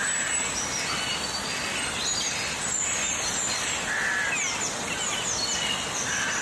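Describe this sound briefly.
Outdoor ambience of birds calling over a steady hiss.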